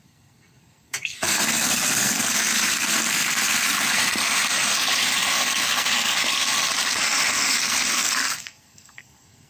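Water rushing hard out of a steam boiler's quarter-turn drain valve into a bucket. It starts just after a click about a second in and cuts off suddenly after about seven seconds. The boiler is being drained to drop its water level and test the low water cutoff.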